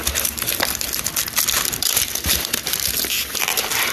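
Plastic wrapping crinkling and rustling, with foam and cardboard packing scraping, as a car stereo head unit is lifted out of its box. The crackling comes in irregular bursts, with sharper crinkles about two seconds in and again near the end.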